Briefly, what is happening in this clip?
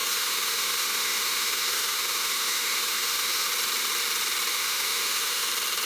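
Metal lathe running steadily while a boring tool cuts the centre hole and bearing seat of a spinning PVC wheel blank: an even, unbroken hiss-like machine noise.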